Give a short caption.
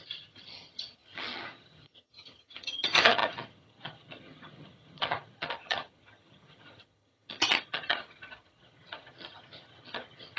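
Metal hand tools and loose parts clinking, rattling and scraping against a 390cc generator engine and its steel frame during disassembly, in irregular bursts with a few sharp knocks.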